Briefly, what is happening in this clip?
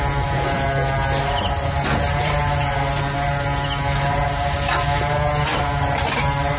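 A steady motor hum.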